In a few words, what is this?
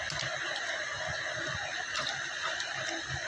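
phone parts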